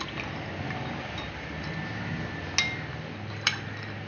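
Metal spoon stirring sugar into milk in a glass bowl, with several light clinks of the spoon against the glass. The sound cuts off abruptly near the end.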